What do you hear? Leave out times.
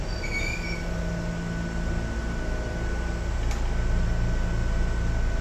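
A Sangi Railway 101-series electric multiple unit running along the line, heard from on board: steady traction-motor hum and wheel-on-rail noise.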